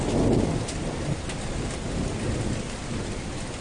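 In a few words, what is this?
thunderstorm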